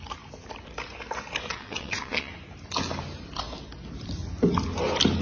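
A dog chewing raw meat taken from a hand, with many quick clicks and snaps of jaws and mouth, getting louder about four and a half seconds in.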